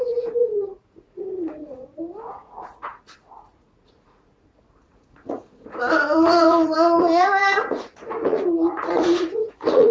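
A young child's high voice singing and vocalising in drawn-out, gliding notes, with a pause of about two seconds in the middle. The loudest stretch, about six seconds in, climbs in small pitch steps and ends on a long held note.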